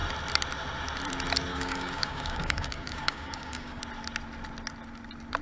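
50cc two-stroke dirt bike engine with a Metrakit exhaust running under way, its note easing lower and quieter as the bike slows, then rising briefly near the end. Many sharp ticks and crackles over a steady hiss.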